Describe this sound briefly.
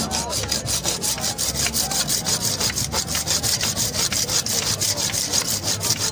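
Hand saw cutting through a cow's horn.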